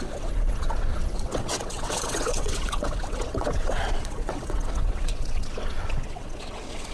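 Wind buffeting the microphone in a low rumble, with choppy water lapping against a kayak hull and scattered small knocks.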